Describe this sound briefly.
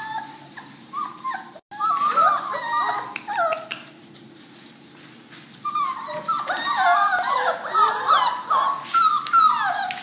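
A litter of Rhodesian Ridgeback puppies whining and yelping together, many short, pitch-bending cries overlapping.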